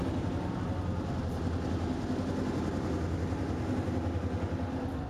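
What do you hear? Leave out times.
Freight train's diesel-electric locomotives approaching from a tunnel and passing close by, engines running steadily as the train coasts slowly downgrade, growing louder as they draw level.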